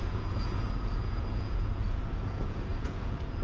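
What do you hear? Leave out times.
City street ambience: a steady low rumble of distant traffic.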